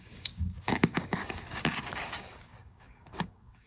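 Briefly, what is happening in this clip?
Small plastic Lego pieces clicking and tapping as they are handled and set down on a cardboard play mat.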